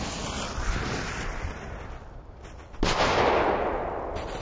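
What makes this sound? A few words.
firecracker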